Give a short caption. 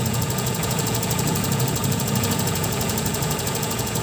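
Honda Click 150i scooter's single-cylinder four-stroke engine idling steadily.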